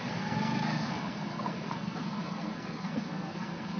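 A steady low engine hum, like a motor vehicle running, with a single faint click about two seconds in.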